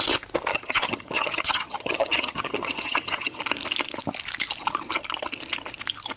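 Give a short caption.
Close-miked wet chewing and slurping of creamy white-sauce pasta, with dense, irregular sticky mouth clicks and smacks.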